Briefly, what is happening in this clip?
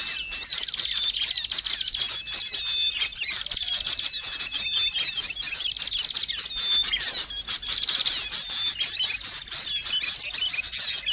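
Sooty-headed bulbuls (kutilang) calling noisily and agitatedly, mixed with the chirps of many small birds in a dense, continuous chorus.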